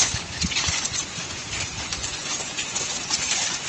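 Stiff palm-leaf strips rustling and crackling as they are plaited by hand, with a few small clicks and knocks in the first second.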